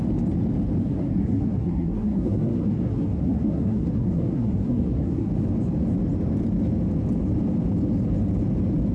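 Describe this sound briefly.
Steady cabin roar of an Airbus A321neo's Pratt & Whitney geared turbofan engines at takeoff power as the airliner rolls down the runway and lifts off.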